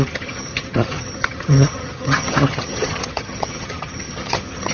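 Forest insects holding a steady high-pitched buzz, with scattered faint clicks and knocks and a few short low murmurs in the first half.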